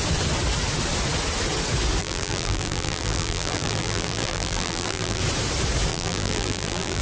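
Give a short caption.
Hot air balloon inflation: a loud, steady roar of air being blown and heated into the envelope, with a low engine rumble beneath from the inflator fan, as the burner heats the air going into the envelope.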